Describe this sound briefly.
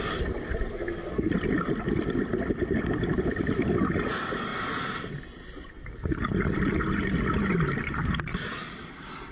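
A scuba diver breathing through a regulator underwater: a short hiss at each inhale.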